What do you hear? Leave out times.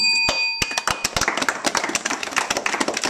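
Plastic dominoes clattering as they topple in a chain and balls rolling along a bench, with a knock or two.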